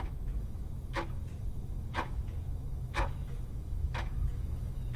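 Steady clock-like ticking, one sharp tick about every second with a fainter tick just after each, over a low steady hum.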